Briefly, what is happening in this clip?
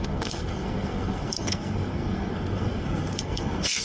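Scattered small clicks and scrapes of fishing tackle being handled, over a low steady background hum.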